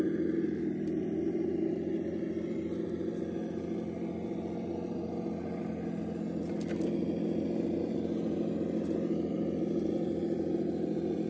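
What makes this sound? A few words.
engine sound simulator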